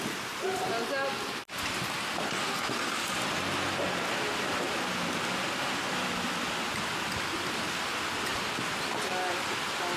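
A steady, even hiss, with brief faint voices about half a second in and again near the end, and a momentary dropout in the sound just before one and a half seconds in.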